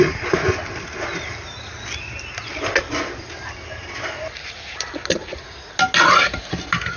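Metal spoon scooping the last flesh and juice out of a hollowed watermelon: scattered scrapes and sharp clicks of the spoon against the rind, with small splashes of juice, the loudest cluster about six seconds in.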